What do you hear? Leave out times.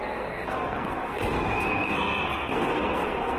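Tennis ball struck by racket in a groundstroke rally.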